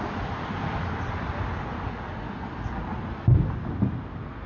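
Distant fireworks going off: one sharp boom about three and a half seconds in and a fainter one half a second later, over a steady background hum of city traffic.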